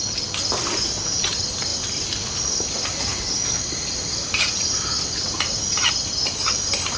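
Steady chorus of night insects such as crickets, a continuous pulsing trill, with a few faint light clicks of utensils against plates.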